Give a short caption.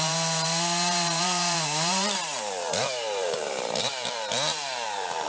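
Chainsaw held at full throttle while cutting into the base of a standing tree.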